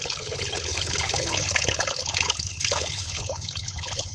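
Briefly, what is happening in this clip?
Pond water splashing and trickling, many small sloshes and drips, as someone wades and lifts things out of shallow water among floating water plants.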